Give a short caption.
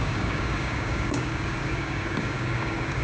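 Thin metal pry tools clicking and ticking against the rim of a Crazybaby speaker's housing as its bottom cover is pried loose.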